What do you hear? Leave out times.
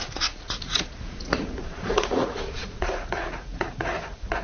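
A page of a large hardcover book being turned.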